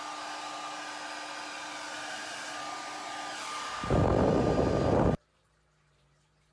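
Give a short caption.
Handheld hair dryer running steadily, blowing hot air to thaw frozen cypress mulch, with a faint steady whine over the rush of air.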